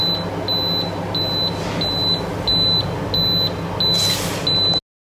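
Colt smoke control panel's sounder beeping, a high-pitched tone repeating about one and a half times a second, as the panel signals an active fire-mode indication. The beeping cuts off suddenly near the end.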